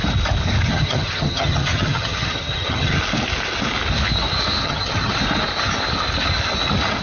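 Donkey cart loaded with wooden sawhorses and boards rolling over a dirt track: an uneven low rumble with scattered knocks and rattles from the loose wooden load.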